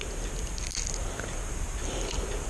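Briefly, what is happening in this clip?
Needle-nose pliers gripping, bending and snipping the thin sterling silver shell of a weighted candle holder: scattered sharp metal clicks and snips.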